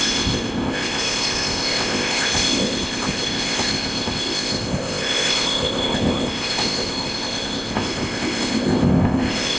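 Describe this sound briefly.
Virgin Trains Class 390 Pendolino electric train moving slowly through the station, its wheels running with a steady high-pitched squeal that swells and fades over a continuous rumble.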